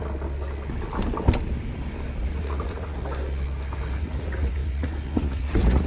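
Mountain bike riding down a dirt trail: steady wind rumble on the microphone under tyre noise and scattered rattles and clicks from the bike, with a sharp knock about one and a half seconds in and a rougher, louder stretch near the end.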